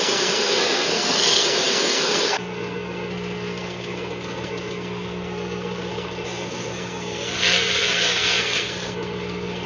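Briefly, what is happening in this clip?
Wood lathe spinning a thin maple dome while a gouge takes shavings off its top, a dense steady shaving noise.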